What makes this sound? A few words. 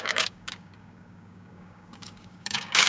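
plastic packaging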